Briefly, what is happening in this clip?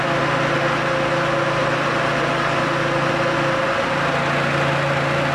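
Fire truck engines running steadily at idle.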